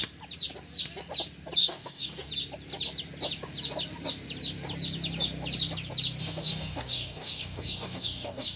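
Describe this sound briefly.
Young parakeet chick calling over and over.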